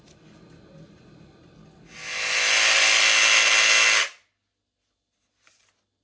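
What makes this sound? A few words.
jigsaw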